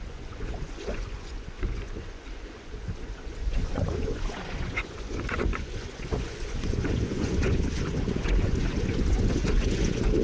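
River water rippling and splashing against a kayak drifting through a shallow riffle, with wind rumbling on the microphone. The splashing grows louder over the second half.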